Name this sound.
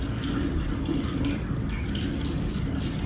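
straight razor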